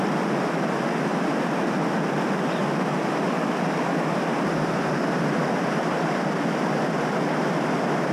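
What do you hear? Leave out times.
Steady, even rush of flowing stream water, unchanging throughout.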